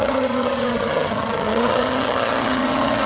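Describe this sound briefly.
Ford Super Duty pickup's turbo diesel engine, limited to a 2.6-inch smooth-bore turbo, running hard under full load while pulling a sled, its pitch wavering up and down as the tyres grab and slip.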